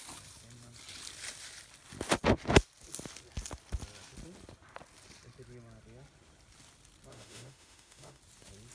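Rustling and scraping of a handheld phone carried through dry brush and undergrowth, with a cluster of sharp knocks about two and a half seconds in. Faint voices come in during the second half.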